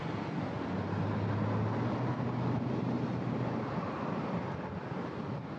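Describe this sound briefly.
Passenger jet airliner engines: a loud, steady rush of jet noise with a low hum underneath, slowly dying away.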